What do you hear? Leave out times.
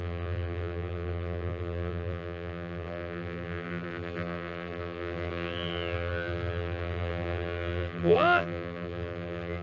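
Night-time outdoor ambience with a steady low vehicle hum and faint distant voices.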